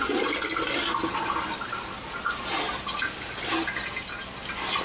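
Water from a pull-out kitchen sink sprayer running steadily onto cut broccoli florets in a metal colander, while a hand turns the wet florets over.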